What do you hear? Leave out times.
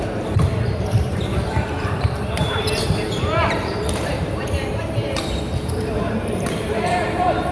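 Badminton rally on a wooden court in a large hall.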